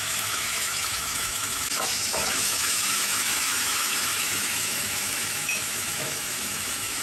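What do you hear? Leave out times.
Chopped garlic and chilies frying in oil in an aluminium wok.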